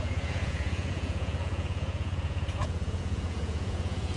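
Motorbike engine idling close by, a steady low putter, with a light click about three seconds in.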